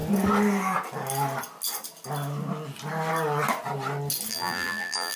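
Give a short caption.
Two dogs play-fighting: repeated long, low growls and grumbles that waver in pitch, with short scuffling clicks between them.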